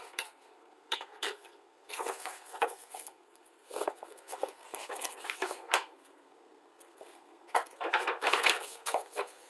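Small plastic model-kit parts and tools being handled and rummaged through on a workbench: irregular clicks, light rattles and rustling in bursts, busiest about two to six seconds in and again near the end.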